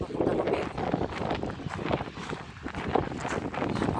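Wind gusting across the phone microphone, rumbling and buffeting unevenly while the person walks.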